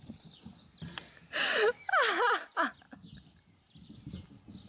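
Bursts of high-pitched laughter about one and a half to three seconds in, one cackle rapidly bending up and down in pitch, over faint low thumping.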